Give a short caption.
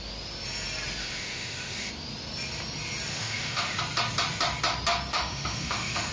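Stick (manual arc) welding on a stainless steel tube: the electrode arc crackling and hissing, with a high whine rising and falling again and again.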